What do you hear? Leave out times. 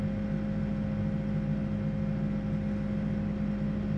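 Backhoe's diesel engine running at a steady speed with the boom and bucket at rest: a constant, unchanging hum with no revving, heard close up from the operator's cab.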